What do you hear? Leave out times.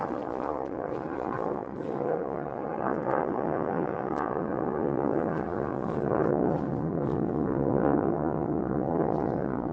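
Jet engine noise from fighter jets flying overhead.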